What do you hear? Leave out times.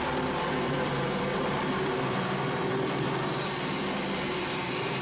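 Pulping machinery of a paper egg tray plant running steadily: electric motors, the pulp-pool stirrer's gear motor and pulp pumps giving a constant hum under a loud hiss.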